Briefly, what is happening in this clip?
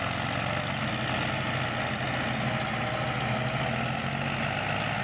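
Belarus tractor's diesel engine running hard and steady under load while it tows a stuck tractor out of a wet field.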